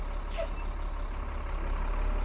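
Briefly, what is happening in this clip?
1996 Kenworth T300 service truck's diesel engine running as the truck drives.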